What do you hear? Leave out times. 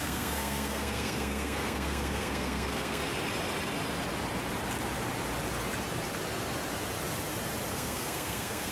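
A steady low mechanical hum, as from an engine or machinery running, over a constant rushing noise.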